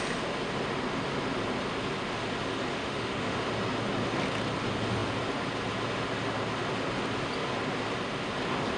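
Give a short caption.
Steady road and tyre noise with engine hum heard inside a moving car's cabin, the tyres on wet asphalt.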